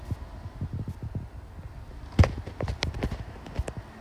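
Footsteps on a hardwood floor with knocks and bumps from a handheld phone, sharper and louder from about halfway through.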